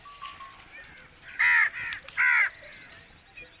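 A crow cawing three times in quick succession, about halfway through.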